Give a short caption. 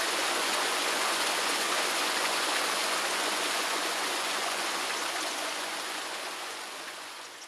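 Toilet flushing.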